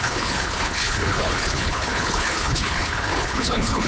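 Running river water, with light, scattered splashes as a négo-chin, a narrow flat-bottomed wooden boat, is paddled and pushed through the current by a man wading alongside.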